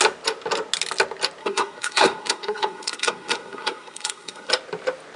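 Bust A Drive crusher pressing a Maxtor hard drive with its 2-ton hydraulic jack: a run of irregular clicks and creaks from the jack and the bending metal drive case, with one louder crack about two seconds in.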